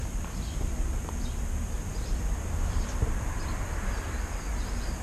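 Outdoor ambience on a rooftop terrace: faint, scattered bird chirps over a steady low rumble, with one short knock near the end.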